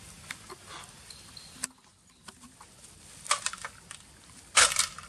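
Macaques moving about in grass and leaf litter around a metal feeding tray: scattered rustles and clicks, with a louder short scrape about four and a half seconds in.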